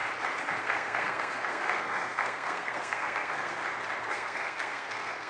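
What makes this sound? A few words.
applause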